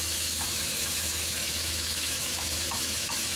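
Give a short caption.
Thin-sliced pork belly sizzling in a hot frying pan, with wooden chopsticks clicking against the pan now and then as the meat is stirred and turned. A low steady hum runs underneath.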